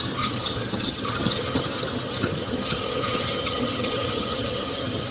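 Soaked, wet toor dal tipped into an empty pressure cooker, the lentils pattering and sliding onto the pot's base. There is a scatter of small ticks in the first second or so, then a steady soft watery hiss.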